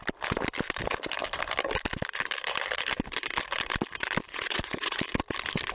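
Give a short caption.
A dog-mounted GoPro jostled hard as the dog runs: constant, irregular rattling and rubbing of the camera housing and harness against the dog, with dense clicks throughout.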